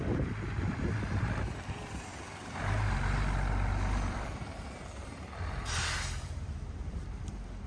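A heavy road vehicle's engine rumbling by, loudest a few seconds in, with a short sharp burst of hiss about six seconds in. Wind buffets the microphone at the start.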